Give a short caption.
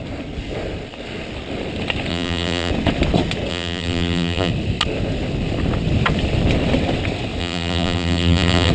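Mountain bike rolling along a dirt singletrack: a steady rumble of tyres over dirt and loose stones.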